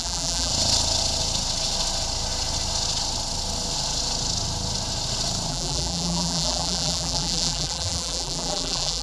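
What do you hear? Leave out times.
Eurocopter EC 145 rescue helicopter climbing away after take-off.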